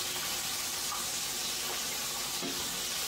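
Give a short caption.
Chicken tenders frying in a skillet of hot oil, a steady faint sizzle.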